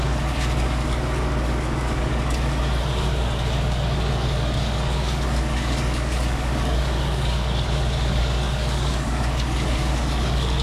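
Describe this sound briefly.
MTZ-82 Belarus tractor's four-cylinder diesel engine running at a steady speed, heard from inside the cab.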